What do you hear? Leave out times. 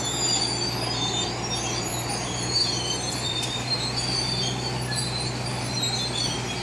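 BEML D155A crawler dozer working a coal pile, its six-cylinder Cummins KT1150 diesel running steadily under load, with high squealing and clanking from the steel tracks.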